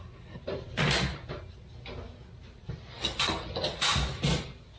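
Several short scraping and knocking noises of wooden baseboard trim pieces being handled while glue is applied to the joint.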